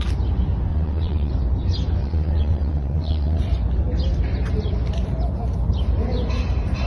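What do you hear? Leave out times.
Many small birds chirping in quick short calls over a steady low rumble.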